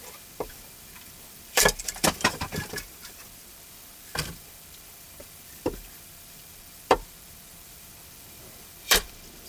Sněžné, Vysočina, Czech Republic - chopping wood in the shed
The recording is from the house, where originally lived tailor and adventurer Adolf Zelený (since start of 20th century). Now, the house belong the family Pfann, because this family - especially Květoslava Pfannová and his husband Jaroslav - helped this man in the last decades and in the end of his life (in 1988), they care of him. Family Pfann lived in the house next door, and the head of family, Jaroslav, was a evangelic pastor in this village.
Because Adolf Zelený, this peculiar, strange, but really good man, had no more children, wife or siblings, he hand over his small house to the Pfann family.
Květoslava Pfannová was last of four children of the Antonín and Anna Balabán. Antonín was born in village Křídla, 15 km from village Sněžné. But because hwe was a evangelic pastor too, he was moving a lot of times in his life, and Květoslava was born in village Boratín (today on Ukraine), where this family lived 15 years, before the second world war.
Kraj Vysočina, Jihovýchod, Česká republika